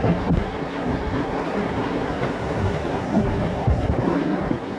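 Steady rush of whitewater in an artificial slalom channel, heard from a kayak riding the current, with a few dull thumps of paddle strokes.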